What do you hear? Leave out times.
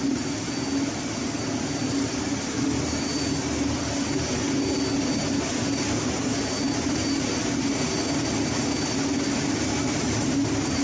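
Steady, loud drone of running machinery: ship engine-room background, with a low hum and a thin high whine.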